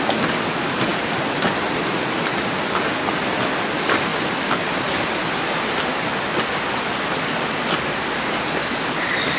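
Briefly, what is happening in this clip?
Steady rushing of a waterfall and its creek.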